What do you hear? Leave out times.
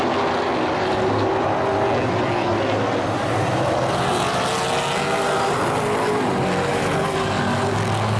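Pro Late Model stock cars racing on a short oval, their V8 engines running hard, the pitch rising and falling as the cars come round and pass.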